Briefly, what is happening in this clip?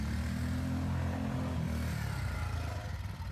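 Old British trials motorcycle engine running at a steady pitch as the bike rides past.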